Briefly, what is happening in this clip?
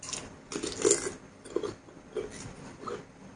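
A person chewing food close to a clip-on microphone, with scattered short, crisp crunches from biting through pickled crab and raw cucumber.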